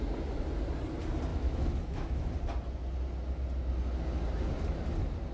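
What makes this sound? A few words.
bus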